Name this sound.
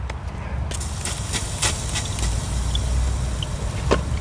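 brazed joint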